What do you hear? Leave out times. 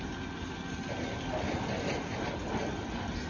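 Volvo crawler excavator's diesel engine running under working load, its pitch rising and falling as the hydraulics move, with a steady high whine.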